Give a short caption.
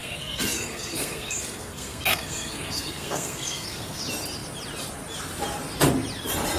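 Small birds chirping repeatedly, with a few short clinks of a steel ladle against a steel bowl as curry is served.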